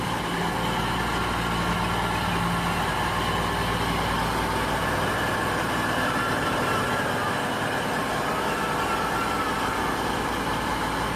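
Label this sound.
diesel train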